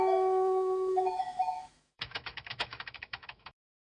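A held tone of a few steady notes that steps up in pitch about a second in, then rapid mechanical clicking, about a dozen clicks a second for a second and a half, that stops abruptly.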